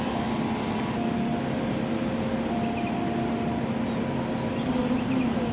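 Diesel locomotive of an approaching passenger train, a steady engine drone with a low hum and a few faint high chirps.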